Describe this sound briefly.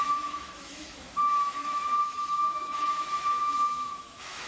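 Steam whistle of the heritage steam locomotive EIR 21 blowing long, steady, single-pitched blasts.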